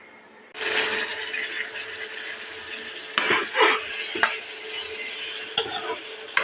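Chicken and potato curry sizzling in a nonstick pan. The sizzle comes in suddenly about half a second in, and a spatula stirs through it, scraping and knocking against the pan several times.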